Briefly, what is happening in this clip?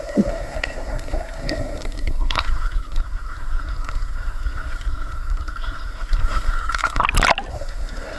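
Muffled water noise from a camera held underwater, with gurgling and three sharp knocks spread through it.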